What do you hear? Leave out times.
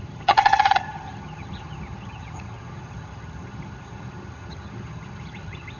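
Sandhill crane calling.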